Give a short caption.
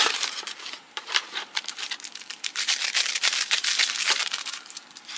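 Camp cooking sounds.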